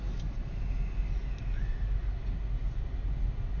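Steady low rumble of a car's engine and tyres heard from inside the cabin as it rolls slowly.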